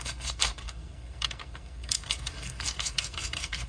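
Rapid clicking of a small ratcheting Torx T6 screwdriver working screws in the plastic housing of a climate control unit. It comes in two runs of quick clicks, with a sparser stretch about a second in.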